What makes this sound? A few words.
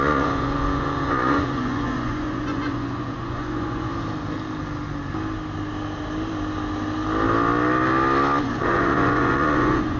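motorcycle engine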